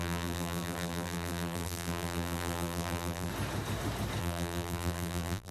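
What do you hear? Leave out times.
Gristmill machinery running while grinding corn: a steady rumble with a fast, even clatter from the turning drive and millstone.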